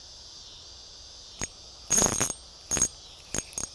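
Spinning reel's drag giving line in short rasping bursts with a metallic ring, about five times from one and a half seconds in, as a hooked fish pulls on the ultralight rod. A steady insect buzz fades out at the start.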